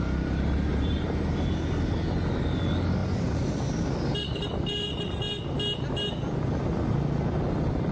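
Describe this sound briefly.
Motorcycle engine running on the move through traffic.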